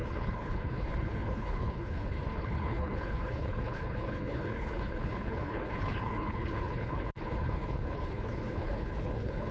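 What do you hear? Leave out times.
Steady wind rush on a bicycle-mounted action camera's microphone while riding along a road, with a constant hum from the bike's rolling tyres underneath.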